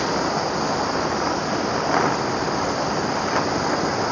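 Handheld propane torch burning with a steady hiss as its flame is played over the beech tote of a hand plane to scorch the wood.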